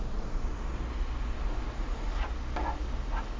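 Sliced mushrooms sizzling in butter in a skillet over a steady low hum, with a few utensil scrapes against the pan about two and a half seconds in as they are stirred.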